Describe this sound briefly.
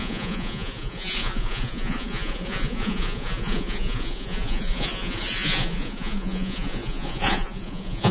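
A hand wiping marker writing off a whiteboard: several brief rubbing swishes.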